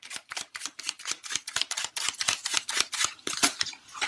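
A tarot deck being shuffled by hand: a rapid, uneven run of sharp card clicks and flicks, many a second.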